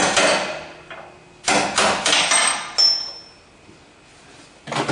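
Hammer striking a punch to drive the bolt out of a 2000 Mercury Grand Marquis' upper ball joint at the steering spindle: sharp metal-on-metal blows at about four a second, a run at the start and another about a second in that ends in a brief high ringing. Lighter metallic clatter follows near the end.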